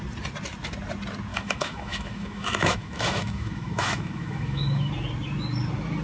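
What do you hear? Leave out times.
Hands handling a knit sneaker and its tissue paper and pulling out the insole.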